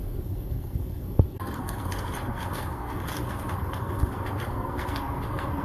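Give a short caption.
Wind rumbling on the microphone.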